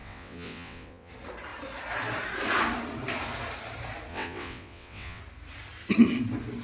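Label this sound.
putty knife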